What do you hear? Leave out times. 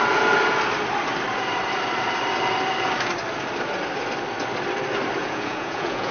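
Farm tractor driving on the road, heard from inside its cab: engine noise with a steady high transmission gear whine.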